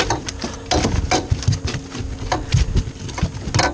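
Irregular taps, knocks and clatters as a fish is handled in a rubber-mesh landing net on a fiberglass boat deck: the net frame, the lure and the flapping fish strike the deck in sharp uneven knocks.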